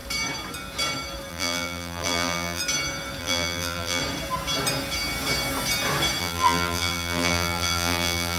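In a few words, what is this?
steam whistle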